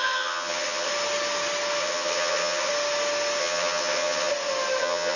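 Upright vacuum cleaner running with a steady whine and hiss; near the end the whine slides down in pitch.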